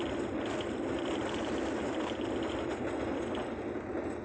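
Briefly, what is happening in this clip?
A VW Kombi driving on a rough dirt road: steady engine and road noise, with a dense rattling from the body.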